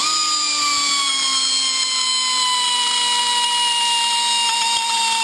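Pneumatic die grinder with a rotary burr starting abruptly and running at full speed: a steady high-pitched whine whose pitch sinks slightly as it runs, with a few faint clicks near the end.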